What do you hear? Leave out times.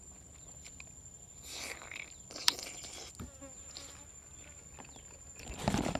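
A person eating rice noodles in curry with fresh vegetables: chewing and mouth sounds, with scattered smacks and short crunchy bursts.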